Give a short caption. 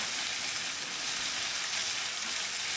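Pork belly, onion and okra sizzling steadily in a frying pan.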